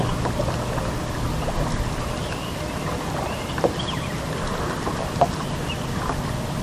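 Steady low rumble of wind and lake water around an anchored bass boat, with a few faint clicks scattered through it.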